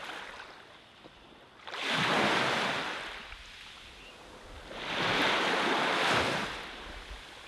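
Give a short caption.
Ocean surf.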